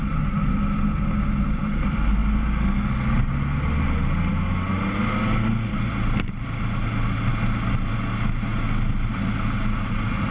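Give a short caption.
Motorcycle engine running as the bike rides down a winding road, its note shifting up and down through the bends with a couple of rising revs.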